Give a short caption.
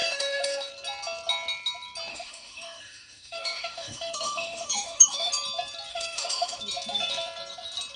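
A herd of goats bleating and calling while they feed, over long, steady ringing tones at several pitches.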